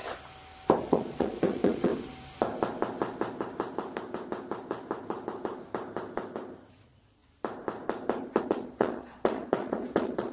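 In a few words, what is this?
floor tile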